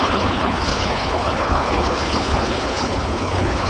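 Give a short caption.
Outdoor ambience beside a railway line: a steady rushing background noise with a low hum, and short high bird chirps here and there.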